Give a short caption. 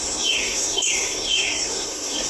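Songbirds calling outdoors: scattered chirps.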